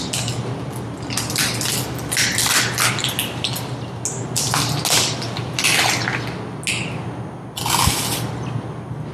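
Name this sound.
plastic wrapper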